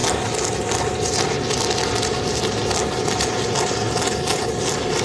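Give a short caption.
Arc of a 3/4-inch Cor-Met F25 stick electrode burning at about 1000 amps: a steady, dense crackle and sizzle with a continuous hum under it.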